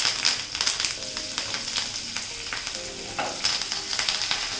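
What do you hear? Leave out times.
Curry leaves frying in hot olive oil in a frying pan: a steady sizzle dotted with many sharp crackles.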